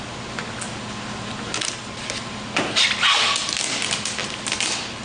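Vinyl wrap film rustling and crinkling as it is pulled and smoothed by hand over the hood edge, with scattered light taps and clicks and a louder crinkle about two and a half seconds in. A steady low hum runs underneath.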